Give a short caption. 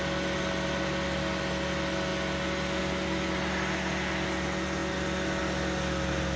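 Prochem Performer 405 truck-mount carpet-cleaning machine running steadily.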